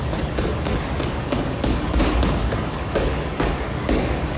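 Boxing gloves punching a round wrecking-ball heavy bag in an irregular run of blows. The heaviest thuds land about two seconds in and twice near the end.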